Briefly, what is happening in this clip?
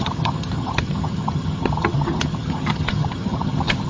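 Wood campfire crackling, with frequent irregular sharp pops over a low steady rush.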